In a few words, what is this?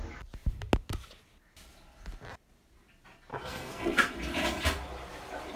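voice changer app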